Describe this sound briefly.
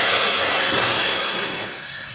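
Electric hand mixer with twin wire beaters whisking eggs and powdered sugar in a glass bowl for a sponge batter.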